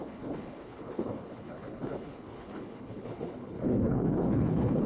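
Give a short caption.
Thunder.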